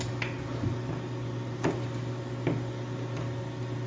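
A handful of scattered light clicks and taps from hands handling a small cardboard box and a pair of scissors while cutting its plastic tape seals, over a steady low hum.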